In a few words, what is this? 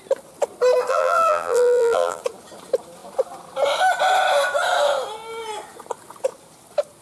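rooster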